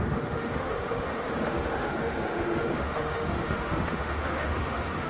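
John Deere 6110 tractor's diesel engine running steadily under load as it pulls an onion-lifter bar through the soil.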